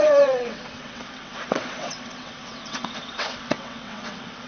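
Tennis ball being struck back and forth in a clay-court rally: sharp pops of ball on racquet and court, the loudest about every two seconds. The first hit comes with a short, loud shout from a player that falls in pitch.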